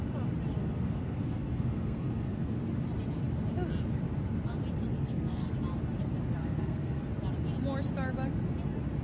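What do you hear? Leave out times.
Steady cabin noise of an airliner in flight: a constant low roar of the engines and rushing air, unchanging throughout.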